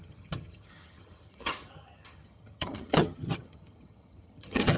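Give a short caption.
Refrigerator door and shelves being handled: a string of knocks and clunks as something is set inside and the door swings shut.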